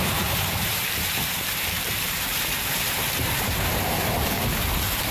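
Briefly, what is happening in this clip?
Waterfall splashing: a steady hiss of falling water.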